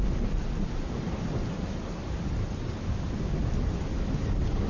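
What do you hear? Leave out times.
Steady rain falling, with low rumbles of thunder.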